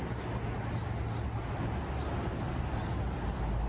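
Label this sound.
street traffic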